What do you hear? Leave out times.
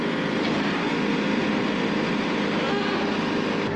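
Wood-Mizer LT70 band sawmill running steadily, its band blade sawing a black walnut log.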